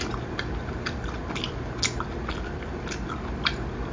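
A person chewing food with the mouth closed: soft wet mouth clicks, about two a second, with a slightly sharper click near the end.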